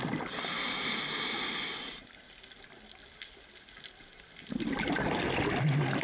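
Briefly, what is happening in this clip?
Scuba diver breathing through a regulator.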